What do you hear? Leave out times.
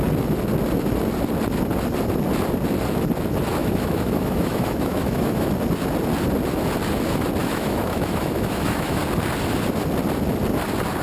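Wind buffeting the microphone on a Honda ST1100 Pan European motorcycle ridden at dual-carriageway speed: a loud, steady rush of wind with the bike's running and road noise underneath.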